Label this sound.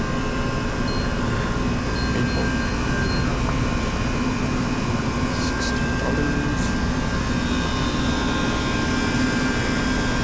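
machine hum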